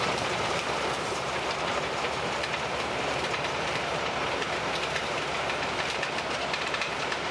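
Rubble Master RM80 mobile impact crusher running under load: a steady, loud machine noise thick with a rapid clatter of broken stone.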